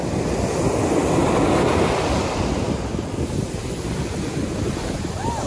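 Ocean surf breaking and washing up the sand, with wind buffeting the microphone. The wash swells to its loudest about one and a half seconds in, then eases.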